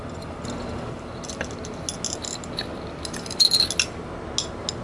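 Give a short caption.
Light metal chains and small S-biner clips clinking and clicking as the clips are hooked onto teacup handles.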